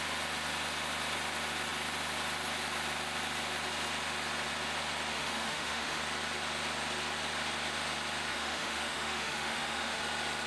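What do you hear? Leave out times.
The diesel engine of a Wood-Mizer LT40 Wide portable sawmill starting up and settling into a steady run.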